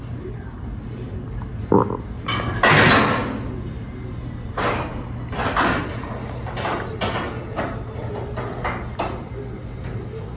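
A series of sharp clinks and clatters of hard objects: a short one about one and a half seconds in, a louder rattling clatter just after, then several lighter knocks spread over the next few seconds.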